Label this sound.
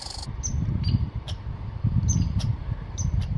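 animal chirps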